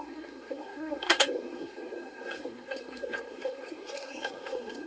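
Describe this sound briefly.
Cooking oil heating in an aluminium wok over a gas burner: a faint steady sound with a few sharp clicks, three of them louder than the rest.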